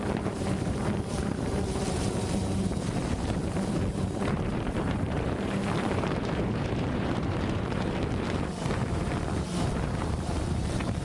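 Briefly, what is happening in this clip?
Quadcopter drone's motors and propellers buzzing steadily, heard from the drone's own onboard camera, with wind rushing over the microphone.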